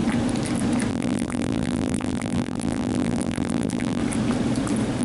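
Kitten chewing small bits of meat and licking a plate: faint, quick, irregular wet clicks of mouth and tongue over a steady low hum.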